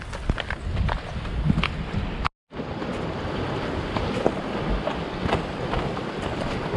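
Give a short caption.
Wind buffeting the microphone over surf washing against a rocky shoreline.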